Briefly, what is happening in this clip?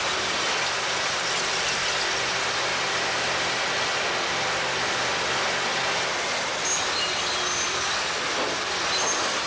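Liebherr R964 demolition excavator's diesel engine running hard under load, with concrete and rubble crunching and crashing down as its demolition tool tears into the building.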